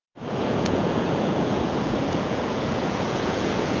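Ocean surf breaking on a beach, mixed with wind buffeting the phone's microphone: a steady rushing noise that starts a moment in.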